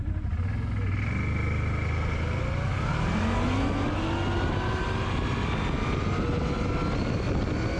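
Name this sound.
ATV engine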